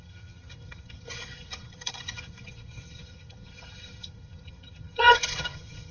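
Soft chewing of a mouthful of burger over the steady low hum of a car cabin. A brief, louder high-pitched sound cuts in about five and a half seconds in.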